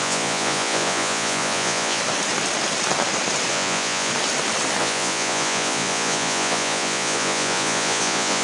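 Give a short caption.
Steady rain falling on leafy shrubs: an even hiss with scattered drop ticks.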